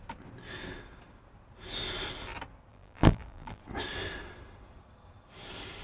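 A person breathing heavily through the nose, about four slow breaths, while straining to press a rubber timing belt into a slot in an acrylic 3D-printer frame. A single sharp click about three seconds in, from the belt being worked against the acrylic.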